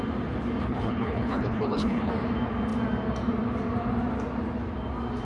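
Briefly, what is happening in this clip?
Steady rumble of a subway train in an underground station.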